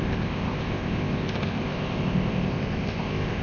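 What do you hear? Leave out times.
Steady running noise and low hum of a moving vehicle, heard from inside.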